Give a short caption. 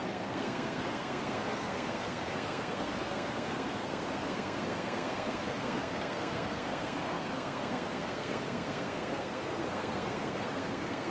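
Whitewater rapids of a canoe slalom course, rushing steadily.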